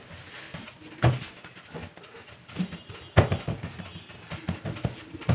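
Irregular light knocks and taps of hands and kitchen utensils on a table top as pizza dough is worked, the loudest about one and three seconds in, with a run of smaller taps after the second.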